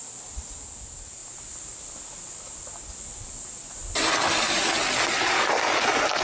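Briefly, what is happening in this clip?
A few sharp metal clicks and knocks, as from the titanium wood stove's door being shut and latched, over a quiet background.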